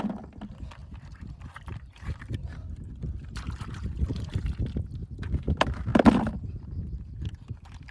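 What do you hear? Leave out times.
Hands scooping freshwater snails out of wet mud and shallow water: squelching, splashing and the clack of shells.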